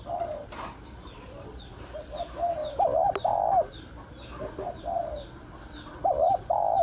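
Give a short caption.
Spotted dove cooing.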